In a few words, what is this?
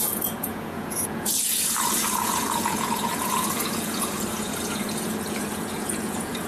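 water pouring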